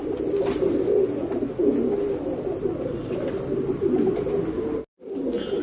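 Domestic pigeons cooing, a continuous chorus of overlapping low coos. The sound cuts out for a moment about five seconds in.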